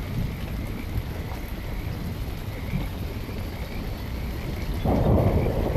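Steady rain in a soft ambience track, with a low rumble of thunder swelling for about a second near the end.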